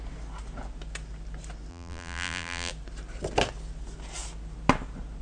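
Hands unwrapping and opening a boxed colored-pencil set: rustling and crinkling of the wrapping, with a longer crinkle about halfway through and a few sharp clicks of the case being handled.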